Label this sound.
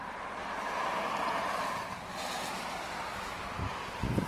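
car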